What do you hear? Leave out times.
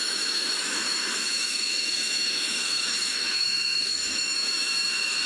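Northrop Grumman X-47B's Pratt & Whitney F100 turbofan running as the drone taxis: a steady, loud jet whine, a hiss with several high whistling tones held level throughout.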